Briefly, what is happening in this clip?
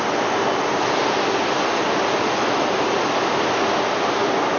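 Steady loud roar of forging-shop machinery, an even rushing noise with a faint steady hum under it and no hammer blows.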